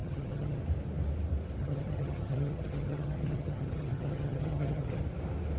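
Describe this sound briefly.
New York City subway train running at speed, heard from inside the car: a steady low rumble of wheels on the rails, with a few faint clicks.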